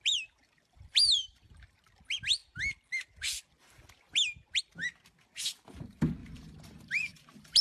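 A shepherd giving whistled commands to a working border collie: a string of short, sharp whistles, each sweeping up and then down in pitch, some in quick pairs.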